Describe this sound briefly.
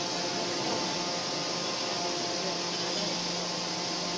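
Steady hum and hiss of hydraulic forging-shop machinery running, with a few held tones in it and no hammer blow.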